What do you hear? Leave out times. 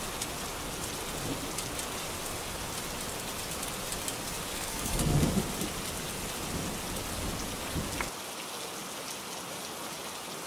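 Heavy rain falling steadily, with rolling thunder.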